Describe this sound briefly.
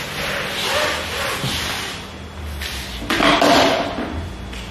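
Wet string mop swishing in repeated strokes across a rubber floor mat.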